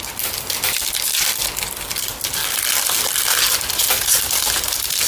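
Foil wrapper of a Panini Premier League football card pack crinkling and crackling as it is opened and handled.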